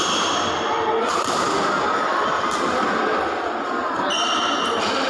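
Badminton play in a large echoing hall: a few sharp racket strikes on the shuttlecock and short high squeaks of shoes on the court floor, over steady hall chatter.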